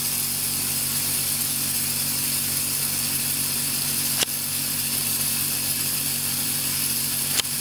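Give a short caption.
Electric discharge crackling at an electrode tip in salted water: a steady sizzling buzz over a low hum.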